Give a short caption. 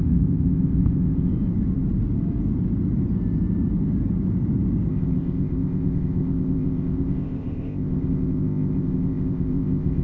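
Cabin noise inside a Boeing 737-800 during takeoff: its CFM56 turbofan engines run at takeoff power under a steady, loud rumble as the jet rolls down the runway and lifts off.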